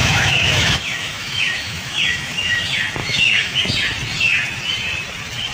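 A low rumble that stops about half a second in, then small birds chirping: a quick run of short, falling chirps, with a couple of faint clicks.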